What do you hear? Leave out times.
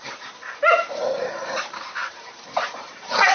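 Dogs barking in rough play, among them a young Cane Corso and Entlebucher and Appenzeller mountain dogs.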